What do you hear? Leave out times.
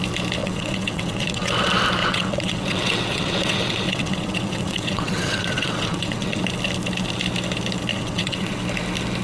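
Underwater ambience picked up by a submerged GoPro: a faint, dense crackle of small clicks over a low, steady hum.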